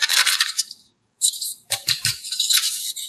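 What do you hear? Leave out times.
Plastic wrapper of a Kinder Joy egg crinkling and crackling in short bursts as fingers handle it and work at its seam to peel it open.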